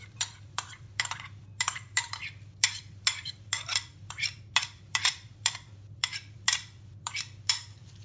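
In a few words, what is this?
spoon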